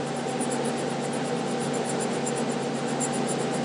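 Yellow coloured pencil scratching across paper in rapid back-and-forth shading strokes, several a second, faint and even.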